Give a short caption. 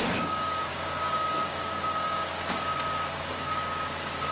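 Heavy-haulage truck's diesel engine running steadily with a warning beeper pulsing rapidly and evenly over it as the low-loader carrying the excavator moves at a crawl.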